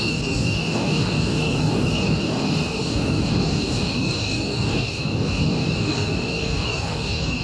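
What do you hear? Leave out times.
F-15 Eagle jet engines (Pratt & Whitney F100 turbofans) running on the flight line: a high whine over a low rumble.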